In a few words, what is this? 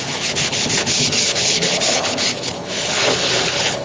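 rag wiping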